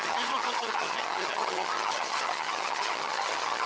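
Many horses' hooves clattering on the paved street as a tight pack of Camargue horses moves along, mixed with crowd voices.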